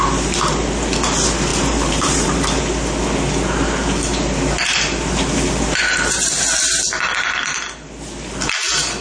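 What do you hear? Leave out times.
Scattered clinks and clatters over a steady background noise.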